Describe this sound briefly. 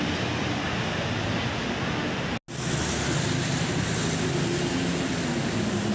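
Busy city street ambience.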